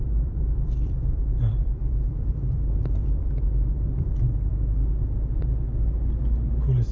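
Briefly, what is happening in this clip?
Steady low engine and road rumble inside a car's cabin while driving at around 40–50 km/h, with scattered brief clicks over it.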